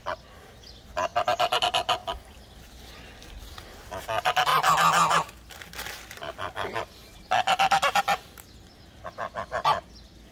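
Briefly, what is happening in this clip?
A bird honking over and over.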